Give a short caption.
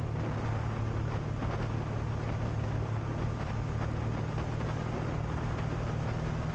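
Yamaha FZ-09's inline three-cylinder engine running at a steady cruise, with wind noise over it.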